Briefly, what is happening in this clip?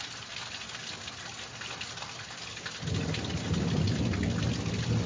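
Steady rain falling.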